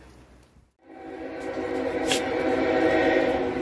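A train coming onto the railroad bridge: from about a second in, a steady multi-pitched tone sounds and grows louder.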